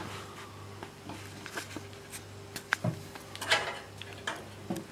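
Light clicks and taps from the metal parts of an old Wilesco D24 toy steam engine being handled, with a sharper click about three seconds in and a cluster soon after, over a steady low hum.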